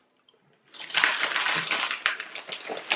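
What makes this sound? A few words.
chip bag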